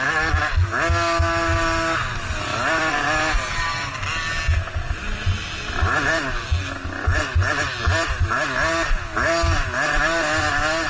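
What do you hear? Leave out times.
Small youth dirt-bike engine revving up and down as the rider opens and closes the throttle, with one short stretch held at steady revs. It is heard close from an onboard camera, under constant low thumps and wind buffeting from the rough track.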